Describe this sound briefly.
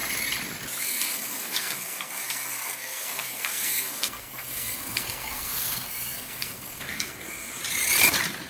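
Two Porsche 917 slot cars racing on a plastic track.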